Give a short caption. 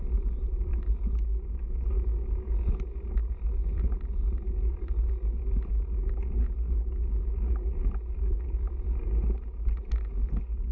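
Mountain bike riding fast down a dirt trail, heard on a mounted action camera: a steady heavy low rumble of wind and tyre noise on the microphone.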